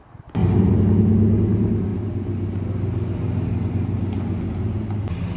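A vehicle engine running steadily with a low, even hum, cutting in abruptly about half a second in.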